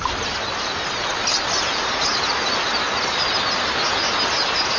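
Steady outdoor ambient hiss with faint, repeated high bird chirps.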